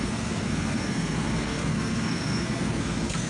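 Steady rushing workshop noise, broken about three seconds in by a sharp click and a couple of short bursts of hiss.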